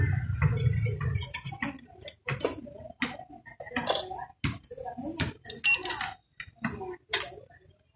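Irregular sharp clicks and knocks as a small TV loudspeaker is handled and set down on a wooden workbench, with a metal tool tapping around its terminals. The clicks come thick in the middle and thin out near the end.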